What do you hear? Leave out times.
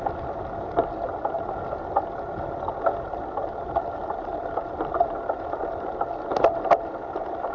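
Steady rushing and gurgling of water around a small boat, with occasional short sharp clicks.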